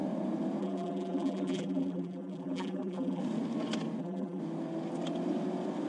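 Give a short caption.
Car engine heard from inside the cabin during a timed autocross run, rising in pitch and easing off again and again as the car accelerates between cones and slows for corners, with scattered short sharp clicks.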